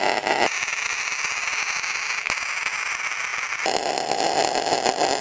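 CO2-shielded MIG welding arc running 0.9 mm solid steel wire on 2 mm steel square tube: a steady crackle and sizzle with spatter, which stops just before the end.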